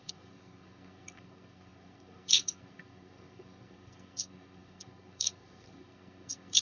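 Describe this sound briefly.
A spatula and ceramic shards being handled while shinurushi-and-flour paste is worked onto a broken edge.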